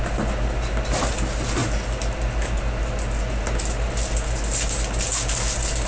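Foil trading-card packs crinkling as they are handled, with a sharper rip near the end as a pack is torn open, over a steady low hum.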